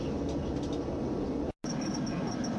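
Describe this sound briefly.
Low rumble of a tram running on its rails, heard from inside the driver's cab.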